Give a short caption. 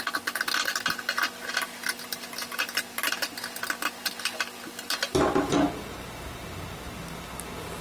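Rubber bands being worked off the plastic pegs of a Rainbow Loom with a metal crochet hook.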